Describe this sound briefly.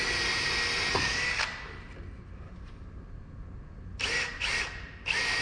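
Cordless drill with a 3/16-inch bit drilling holes through a wooden block for lag screws.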